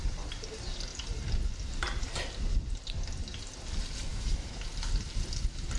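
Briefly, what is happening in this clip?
Chopped onions sizzling in hot oil in a small steel wok.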